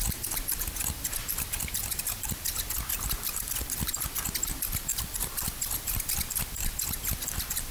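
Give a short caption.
Rapid, continuous snipping of metal barber scissors and white plastic-handled scissors worked right at the microphone, a fast run of crisp little clicks with no pause.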